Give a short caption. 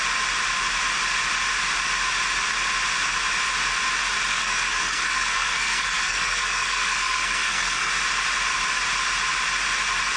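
Steady rush of airflow over a wing-mounted camera, mixed with the drone of a Diamond DV20 Katana's Rotax flat-four engine in cruise flight.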